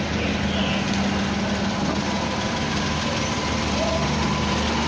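Renault Kwid's three-cylinder engine idling steadily while it warms up.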